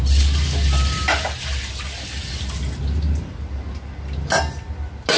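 A steady rushing hiss for about the first three seconds over a low rumble, with a sharp knock about a second in and two more knocks near the end: household kitchen noise.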